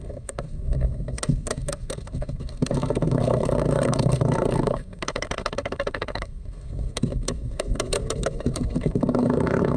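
A wooden muddler crushing dry, crumbly orange blocks in a glass: scattered crackling crunches, then a dense grinding crunch as the blocks collapse into powder. This happens twice, with a brief pause between.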